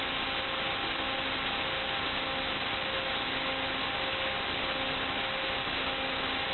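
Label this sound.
radio noise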